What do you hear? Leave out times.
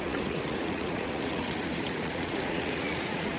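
River water flowing.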